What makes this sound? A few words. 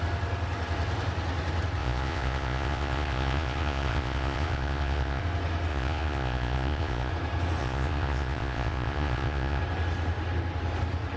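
freight train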